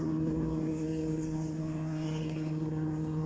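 A steady low hum holding one constant pitch throughout, with a few faint, short high chirps in the middle.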